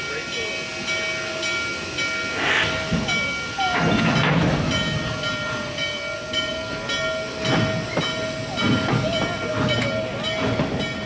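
N&W 611, a Class J 4-8-4 steam locomotive, getting a train of cabooses under way: hissing steam and a few slow, spaced exhaust chuffs. A steady high tone sets in about three and a half seconds in and holds.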